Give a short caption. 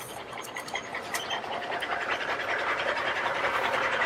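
Bruder Scania R-Series plastic toy timber truck pushed by hand into a toy sawmill shed.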